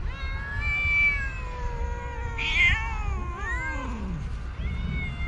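Cats meowing: several long, drawn-out meows, two or more voices overlapping around the middle, over a low steady rumble.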